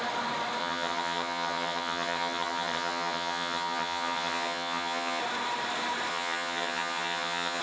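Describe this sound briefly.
Forage harvester chopping standing maize, its cutterhead and crop blower running with a steady, loud mechanical whine made of several held tones.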